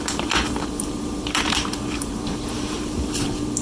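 Metal fork clicking and scraping against a plastic vacuum-seal bag while picking a flake of smoked trout, with a few light clicks and crinkles, the loudest about half a second in.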